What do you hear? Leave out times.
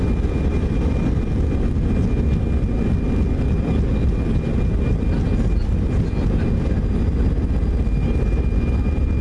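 Airbus A320 jet engines and rolling rumble heard from inside the cabin over the wing during the fast ground roll along the runway. A steady, loud low rumble with a thin, constant high whine above it.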